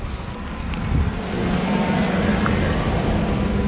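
Motorboat engine running on the water nearby, a steady low hum with hissing wash that grows louder over the few seconds. A single sharp click sounds near the end.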